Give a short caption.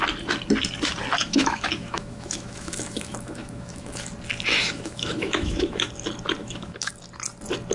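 Close-miked eating sounds of Chapagetti black-bean noodles.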